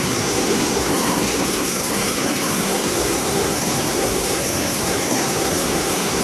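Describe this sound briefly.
Steady jet aircraft turbine noise of an airport ramp: a loud, even rushing whine with faint steady tones.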